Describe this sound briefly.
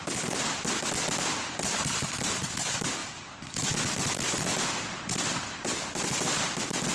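Dense barrage of aerial fireworks going off in rapid succession: shells launching and bursting, their bangs overlapping almost without pause.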